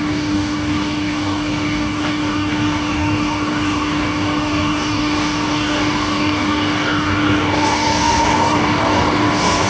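Inside an Alstom Metropolis C830C metro train running under power: a steady hum and rumble of the car, with the traction motor whine rising slowly in pitch from about seven and a half seconds in as the train gathers speed.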